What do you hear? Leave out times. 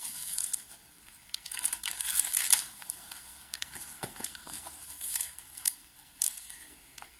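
Paper pages and thin translucent sheets of a handmade collage book rustling and crinkling as they are lifted and turned by hand, in many short irregular rustles.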